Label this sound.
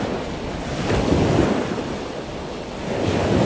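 ocean waves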